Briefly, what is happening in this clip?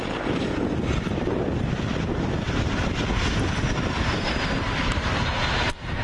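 Boeing 737 jet landing and rolling out, its engines giving a steady rumble.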